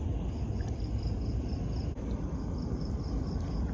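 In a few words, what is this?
insect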